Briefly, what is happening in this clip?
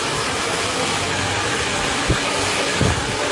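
Handheld hair dryer running steadily during a round-brush blow-dry, a constant rushing hiss of air and motor. A few brief knocks break through it.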